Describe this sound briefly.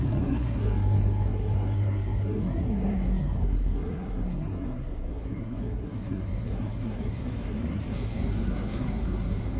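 Scania N230UD double-decker bus's five-cylinder diesel engine heard from the upper deck, its pitch climbing and dropping back several times as the bus accelerates and changes gear, with a thin steady high whine over it.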